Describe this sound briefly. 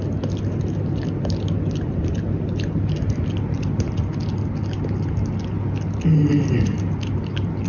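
Italian Greyhound puppy chewing a green dental chew held in a person's fingers: a run of small, sharp clicks and crunches of teeth on the chew.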